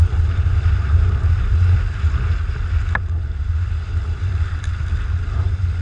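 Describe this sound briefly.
Wind buffeting the microphone of a mast-mounted action camera on a windsurf rig sailing at speed, a heavy steady rumble, with water rushing under the board. A few thin clicks and brief dips break it now and then.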